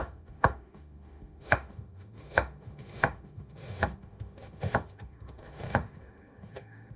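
Kitchen knife slicing shiitake mushroom and onion, each stroke ending in a sharp knock on a wooden cutting board: about eight unhurried cuts, roughly one a second, with a last faint one near the end.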